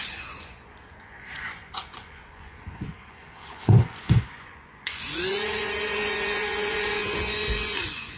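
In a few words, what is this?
bubble gun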